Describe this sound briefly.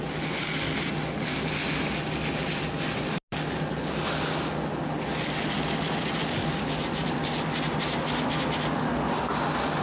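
Soft wet patting and squishing of grated beetroot being spread by hand in a ceramic baking dish, over a steady background hiss and faint hum, with a couple of faint clicks.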